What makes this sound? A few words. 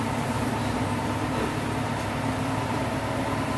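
diesel train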